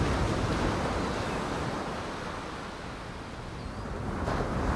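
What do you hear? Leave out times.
Storm waves surging and breaking, with wind.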